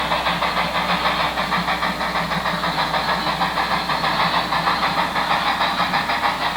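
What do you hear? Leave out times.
Steam locomotive running steadily, a continuous hissing chuff with faint clatter.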